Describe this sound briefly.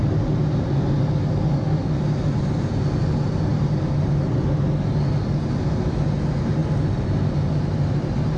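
Loud, steady drone of airflow inside a sailplane cockpit in flight, with a constant low hum.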